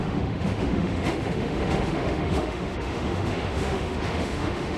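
Railroad flatcars carrying bunk-car modules rolling past close by: a steady rumble with repeated clacks of the wheels over the rail joints.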